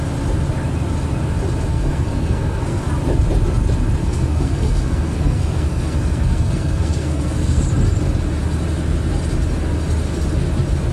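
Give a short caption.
Kantō Railway KiHa 310 series diesel railcar under way, heard from behind the driver's cab: a steady low rumble of the diesel engine and running gear.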